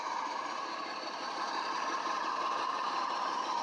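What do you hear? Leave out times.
Sound decoder in a model Class 47 diesel locomotive playing its Sulzer V12 engine sound through the model's small speaker, the engine running steadily.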